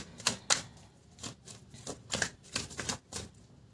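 A deck of tarot cards being shuffled by hand: a run of uneven, crisp clicks and flicks as the cards slip against each other.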